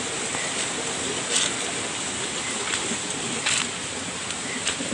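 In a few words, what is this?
wood fire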